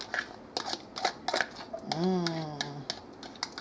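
A utensil knocking and scraping mashed banana out of a plastic bowl into a stainless steel mixing bowl: a quick, uneven run of sharp clicks and clinks. A short stretch of voice comes about two seconds in.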